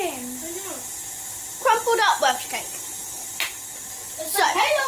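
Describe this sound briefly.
Children's voices talking, mostly one girl speaking close to the microphone.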